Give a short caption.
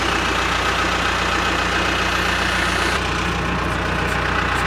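An engine idling steadily, from the machine lifting the strapped redwood root.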